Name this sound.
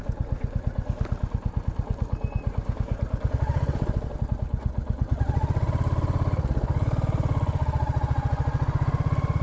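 motorcycle engine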